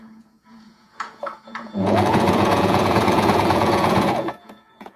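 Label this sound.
sewing machine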